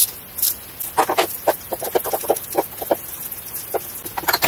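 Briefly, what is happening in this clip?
Plastic air intake pipe and air filter housing being worked loose by hand, giving a string of light clicks and knocks.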